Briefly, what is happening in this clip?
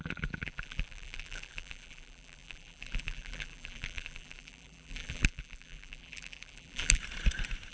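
Mountain bike riding fast down a rough dirt trail, heard from a camera mounted on the bike or rider: constant rattle and clatter of the bike over roots and bumps, tyre noise and low wind rumble.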